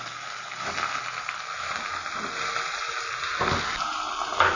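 Eggplant and onion pieces frying in mustard oil in a metal pot, a steady sizzle. Near the end there is a short clatter and knock as potato pieces go into the pot.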